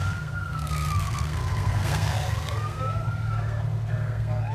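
Demolition derby car engines rumbling under a siren that wails up and down in slow sweeps of about two seconds each, with a brief burst of noise about two seconds in.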